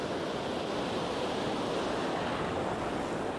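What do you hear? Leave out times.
Ocean surf breaking and washing ashore.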